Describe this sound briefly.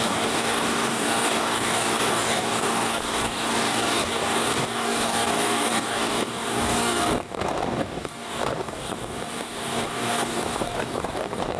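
Tow boat's engine running under load.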